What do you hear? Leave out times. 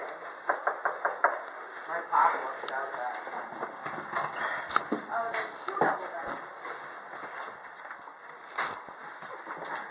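Low, indistinct voices with scattered short knocks and clicks from people moving about and handling things.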